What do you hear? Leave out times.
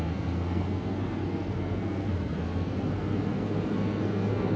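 Dodge Ram 50 mini truck's Mitsubishi G54B four-cylinder engine running under way, heard from inside the cab over steady road and tyre noise. Its note steps up in pitch and drops back several times.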